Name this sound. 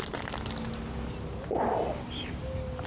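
rustling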